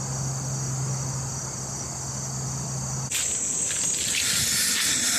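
Crickets and other insects trilling in a steady, high chorus, with a steady low hum underneath. A little past halfway the chorus changes abruptly and scattered rustles and clicks join it.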